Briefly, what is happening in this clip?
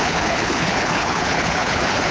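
FlowRider surf simulator's pumped sheet of water rushing up the ride surface: a loud, steady rush of water that never lets up.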